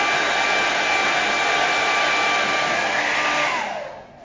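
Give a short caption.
Handheld hair dryer drying a wet watercolour painting.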